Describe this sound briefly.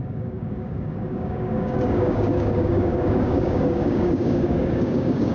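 Subway train pulling out of a station. A low hum with a few steady tones comes first.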